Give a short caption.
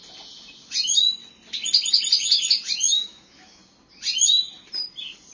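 Caged European goldfinches singing.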